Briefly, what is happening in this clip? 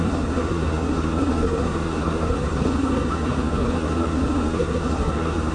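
Fire engine's engine running steadily at a constant speed, heard from inside the cab while its pump feeds the foam hose.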